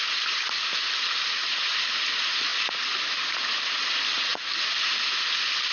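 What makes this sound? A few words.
creek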